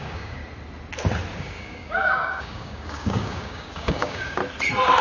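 Table tennis ball struck by rackets and bouncing on the table during a rally: several sharp clicks and knocks, roughly a second apart.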